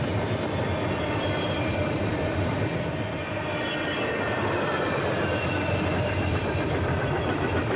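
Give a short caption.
Double-stack intermodal freight cars rolling past, wheels clicking over the rail joints with thin high wheel squeal, fading away as the train's tail end recedes.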